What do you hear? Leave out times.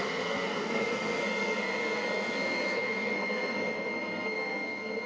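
Electric ducted fan on a homemade exoskeleton suit running at full speed.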